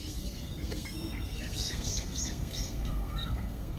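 Small birds chirping in quick high notes that rise and fall, several a second, over a steady low rumble.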